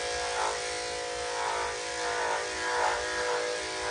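Electric dog grooming clipper buzzing steadily as it is run over a Cocker Spaniel's damp coat. The hum swells slightly several times, about once a second.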